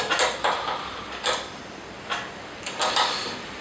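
Small spanner tightening the end locking bolts that clamp a blade in the cutter block of an Elektra Beckum HC260 planer: a few light, irregular clicks as the spanner is worked and refitted on the bolt heads.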